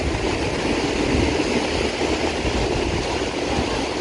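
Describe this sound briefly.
Ocean surf breaking along a sandy beach: a steady, even roar with no pauses.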